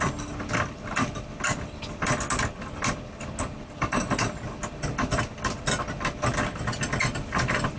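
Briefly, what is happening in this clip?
Hand ratchet clicking rapidly as it turns a bolt on a front brake caliper.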